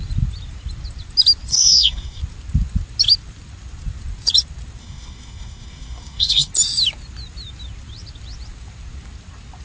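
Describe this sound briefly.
European goldfinch calling.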